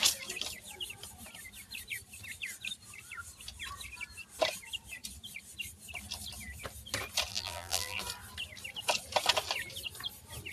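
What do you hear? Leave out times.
Young grey francolins (teetar) giving many short chirping calls, with scuffling and pecking in loose dry soil.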